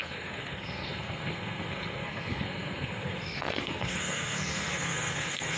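Steady high insect chirring in a coconut grove, with short falling chirps about once a second. A single sharp knock comes about three and a half seconds in.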